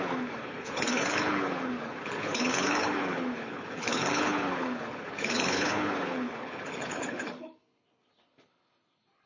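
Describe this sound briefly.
Briggs & Stratton 625EX single-cylinder push-mower engine running and surging.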